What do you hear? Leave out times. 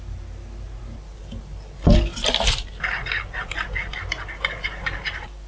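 Scratchy, rapid strokes of a brush working paint onto cardboard, in two spells.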